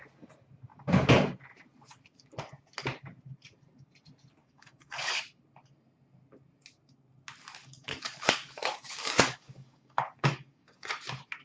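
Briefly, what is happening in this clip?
Packs of 2019-20 Upper Deck hockey cards being torn open and handled: irregular runs of crinkling and tearing from the pack wrappers and card-box cardboard, with short pauses between.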